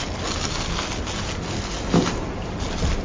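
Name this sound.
plastic bag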